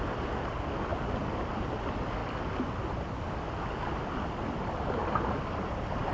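Steady wash of gentle sea water lapping against shoreline rocks, with light wind on the microphone.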